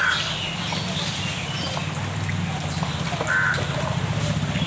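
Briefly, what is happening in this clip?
Young ducks bathing in a shallow puddle, splashing water with quick dips and wing flicks, over a steady low rumble.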